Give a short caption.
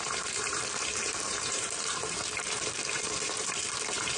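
Lamb neck pieces searing in hot olive oil in a pot: a steady sizzle and crackle of frying, growing a little louder as more pieces go in.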